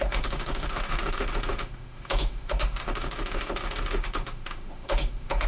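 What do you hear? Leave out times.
Typing on a computer keyboard, in short runs of quick keystrokes broken by pauses, with a few louder single clicks between the runs.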